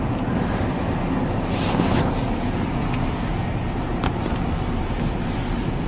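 Pickup truck driving, heard from inside the cab: a steady rumble of engine and road noise.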